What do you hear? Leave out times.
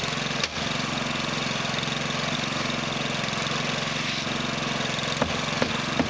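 Engine-driven paddle mortar mixer on a trailer running steadily while mixing concrete curbing material.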